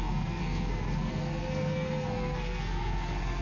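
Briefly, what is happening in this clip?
Fendt 211 tractor running under steady load while driving a six-rotor tedder from the PTO at 540, heard from inside the cab.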